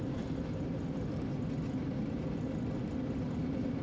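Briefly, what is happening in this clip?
Steady road noise inside a moving car: engine and tyres humming evenly on asphalt at cruising speed.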